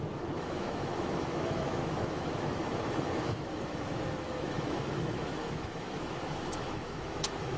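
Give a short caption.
Cockpit noise of a Cessna Citation Encore's twin Pratt & Whitney Canada PW535 turbofans and wheels during the landing rollout: a steady rumble with a faint whine that falls in pitch as the jet slows.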